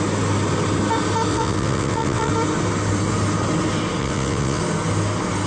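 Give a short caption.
Large diesel engine of a Cat 390F hydraulic excavator running steadily as a constant low drone while the machine digs and loads.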